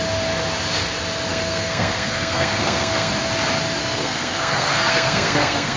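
Steady mechanical hiss with a faint constant hum tone from running equipment, such as the pumps and filtration of a reef aquarium.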